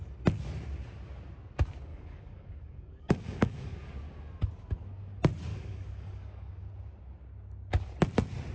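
Aerial fireworks shells bursting overhead: about a dozen sharp bangs at uneven intervals, some in quick pairs, each trailing off into a fading rumble.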